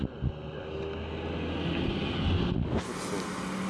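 Road traffic passing: a steady engine and tyre noise that swells a little past halfway, with a couple of short knocks in the first half second.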